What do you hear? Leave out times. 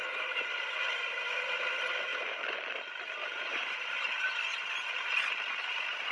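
Crawler bulldozer working: a steady engine note with scattered clicks and clanks from its steel tracks and running gear.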